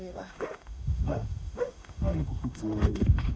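Indistinct voices talking, over a low rumbling noise.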